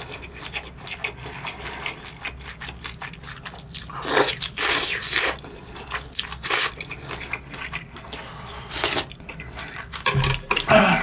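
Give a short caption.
Person eating cold raw-fish noodle soup (mulhoe): several short, loud slurps of noodles, with crunchy chewing and small mouth clicks between them.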